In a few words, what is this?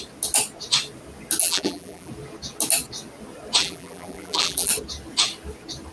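computer clicks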